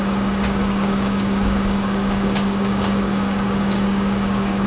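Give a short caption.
Several light taps and clicks of rubber flip-flop sandals being handled on carpet by a toddler.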